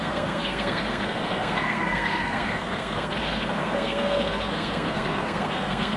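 Birds calling now and then over a steady hiss: short held notes and a few quick chirps.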